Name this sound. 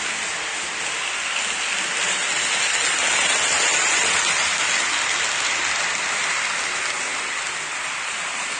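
model train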